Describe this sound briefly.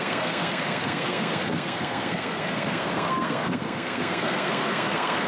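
Heavy rain and strong wind of a severe storm, a loud, steady rush of noise heard through an open roll-up bay door.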